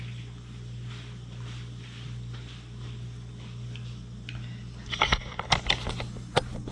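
A steady low electrical-sounding hum, joined about two-thirds of the way in by a quick run of clicks and knocks, like something being handled close to the microphone.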